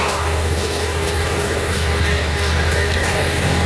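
A motor vehicle's engine running steadily at low speed, a constant low hum with a faint steady whine above it.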